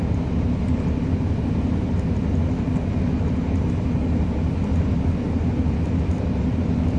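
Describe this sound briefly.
Cummins ISL9 diesel engine of a 2011 NABI 416.15 transit bus heard from on board, running with a steady low drone.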